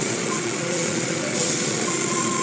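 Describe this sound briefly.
Automatic car wash heard from inside the car: water spray and cloth strips and foam brushes swishing over the windshield and body, over a steady machinery hum.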